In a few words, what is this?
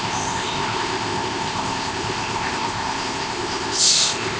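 filling machine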